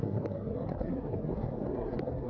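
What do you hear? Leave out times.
Wind buffeting the microphone of a camera mounted outside on the rear decklid of a moving car, a loud, steady rushing with road and drivetrain noise underneath.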